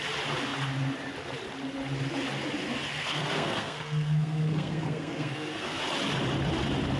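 A boat's engine running with a low, steady hum that fades in and out, over the rush of sea water and wind.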